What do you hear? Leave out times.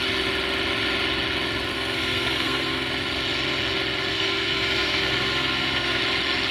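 Fiat 1380 DT tractor's six-cylinder diesel engine running steadily under load as it pulls a plough through wet, heavy soil.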